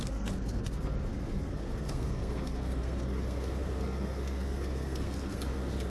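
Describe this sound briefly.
Car driving along a road, heard from inside the cabin: a steady low rumble of engine and tyres, with a few faint clicks and ticks.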